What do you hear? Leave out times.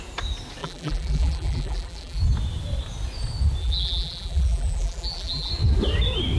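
Wind rumbling and buffeting on the microphone.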